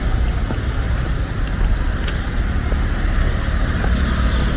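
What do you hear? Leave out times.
Outdoor seaside-promenade ambience: a steady low rumble with no distinct events standing out.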